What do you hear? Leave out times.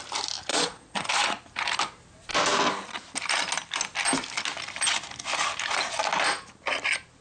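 Steel drill bits and punches clinking and rattling against each other as a hand rummages through a small tray of them, a quick irregular run of clinks.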